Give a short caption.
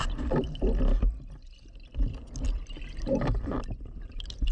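Underwater sound through a speargun-mounted camera: irregular knocks and scraping as the gun, shaft and line are worked against the rock to pull a speared grouper free, over a steady low rumble of water.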